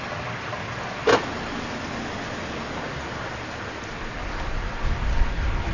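Chicken deep-frying in hot oil, a steady sizzling hiss, with one sharp clink about a second in. A low rumble comes in near the end.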